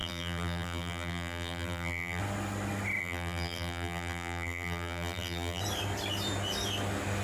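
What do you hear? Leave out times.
Wild white-shouldered starling (jalak Hongkong) calling in short, irregular chirps and squawks. A steady low mechanical hum, like a motor running, sounds underneath throughout.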